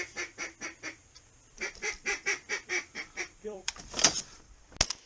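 Duck call blown in quick runs of quacks, about five a second, with a longer, louder call about four seconds in. Two shotgun shots half a second apart close it out.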